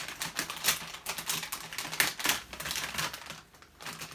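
Plastic packaging crinkling and crackling in quick irregular clicks as a squishy toy is unwrapped by hand, with a short lull near the end.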